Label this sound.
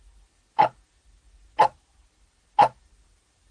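clock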